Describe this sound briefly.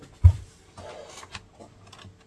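Plastic chassis parts and wiring of an opened Sharp GF-9494 boombox being handled and shifted by hand: irregular light plastic clicks and taps.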